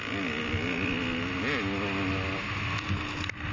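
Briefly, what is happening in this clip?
Enduro motorcycle engine heard from the rider's helmet camera, with wind rushing over the microphone.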